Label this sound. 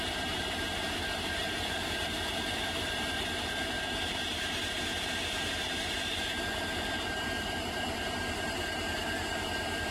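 locomotive engine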